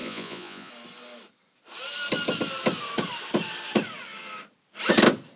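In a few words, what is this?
power drill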